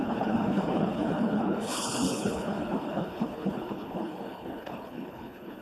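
New York City subway N train departing and running away down the track, its wheels and motors fading steadily as the last car recedes. A one-second burst of high hiss cuts in about one and a half seconds in.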